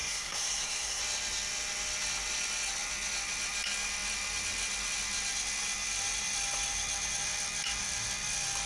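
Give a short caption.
Small electric gear motor of a homemade robot cart whirring as it drives along a wooden rail track, towing a small wheeled trolley.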